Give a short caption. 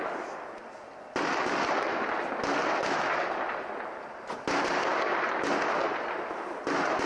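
A run of railway detonators (fog signals) going off one after another under a diesel locomotive's wheels.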